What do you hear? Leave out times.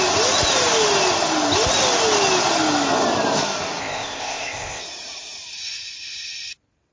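Electric balloon inflator pump running as it blows up latex balloons, in three runs that break off abruptly between balloons.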